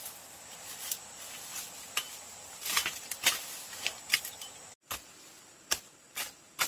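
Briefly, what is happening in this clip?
Irregular sharp knocks, taps and scrapes of work with hand tools.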